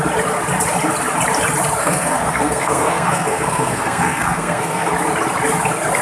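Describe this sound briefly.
Mountain stream flowing over small rock cascades and ledges: a steady, unbroken rush of running water.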